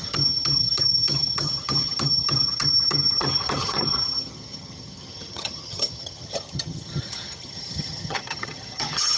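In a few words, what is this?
ratchet wrench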